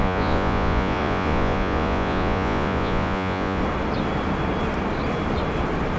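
Steady distant city rumble of early-morning urban background noise, with a few faint short high chirps over it.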